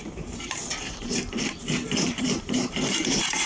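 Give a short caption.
Metal clinking and scraping as a steel spring is worked into a hole in the sheet-metal motor-mount bracket of a Maytag washer motor.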